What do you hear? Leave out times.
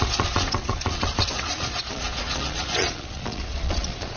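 Chicken pieces frying in hot, foaming oil in a frying pan: a steady, dense crackling sizzle.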